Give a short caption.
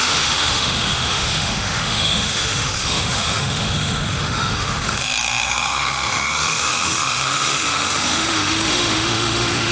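Pit bike's single-cylinder four-stroke engine running hard under the rider, its note rising and falling with the throttle, over steady rushing noise on the onboard microphone.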